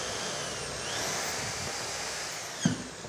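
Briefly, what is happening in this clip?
Handheld electric drill boring through a plastic lamp-holder base.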